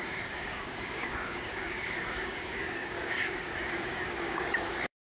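Lakeside birds calling: a short, high, falling note repeats about every second and a half over other wavering calls, with a low wind rumble underneath. The sound cuts off abruptly about five seconds in.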